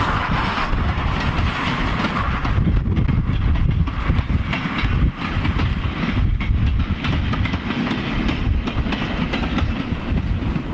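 A goods train hauled by a rebuilt Bulleid Battle of Britain class steam locomotive, No. 34053, passing. Its wagons roll by with the clickety-clack of wheels over rail joints, while strong wind rumbles on the microphone.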